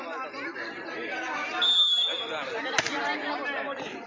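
Chatter of players and onlookers at an outdoor volleyball match. About halfway through, a referee's whistle gives one short steady blast. About a second later comes a single sharp smack of a hand striking the volleyball for the serve.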